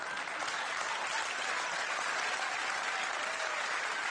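Studio audience applauding: dense, steady clapping from many hands.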